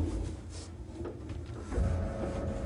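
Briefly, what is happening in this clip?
Passenger lift in motion: a low mechanical hum and rumble with scattered knocks and rattles.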